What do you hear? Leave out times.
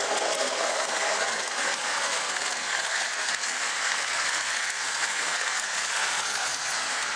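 O gauge model train running past on its track.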